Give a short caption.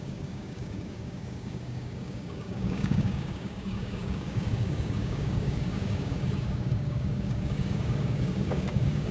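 Diesel engine of a small coastal cargo ship running with a steady low drone while it manoeuvres alongside the quay, its propeller churning the water at the stern.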